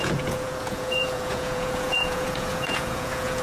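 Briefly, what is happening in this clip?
Fuel dispenser at a gas station: a steady hum.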